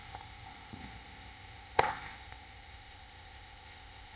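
A single sharp smack about one and a half seconds in, a baseball caught in a leather glove as the ball is returned to the pitcher, over a steady electrical hum.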